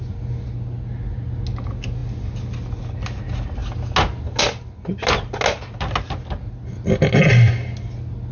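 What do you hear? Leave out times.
Scattered light clicks and taps of small screws and plastic printer parts being handled in an inkjet printhead carriage.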